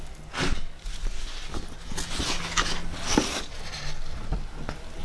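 Sheets of paper rustling and crackling as printed pedigree pages are handled and one is turned over, in irregular bursts strongest around the middle, over a steady low hum.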